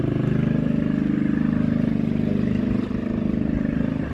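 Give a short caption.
Walk-behind petrol rotary lawn mower running while cutting grass, a steady engine note that wavers slightly in pitch as it is pushed along.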